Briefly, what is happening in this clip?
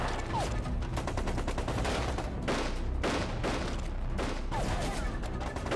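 A heavy gunfight.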